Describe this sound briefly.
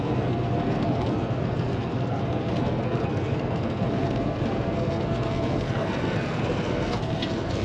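Steady in-cab drone of a Kenworth T680 semi truck cruising at highway speed: the PACCAR MX13 diesel running under road and wind noise, with a faint steady whine over it.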